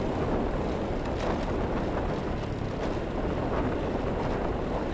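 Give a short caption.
Steady riding noise from a Honda Beat scooter moving through traffic: its small engine and tyres on the road, mixed with wind rushing over the microphone.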